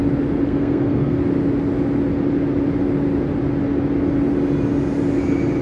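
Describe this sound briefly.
Steady low rumble and hum of an underground railway station, with two close droning tones.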